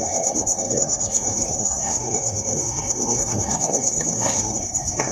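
Crickets chirping in a steady, fast trill. A soft knock comes near the end as a small steel bowl is pressed down to cut rounds from rolled dough.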